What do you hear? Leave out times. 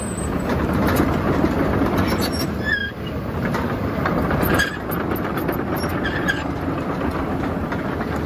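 Caterpillar hydraulic excavator running, its diesel engine and hydraulics working steadily.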